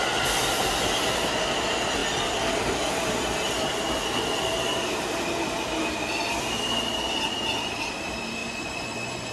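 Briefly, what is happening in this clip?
R160B subway train running along the tracks.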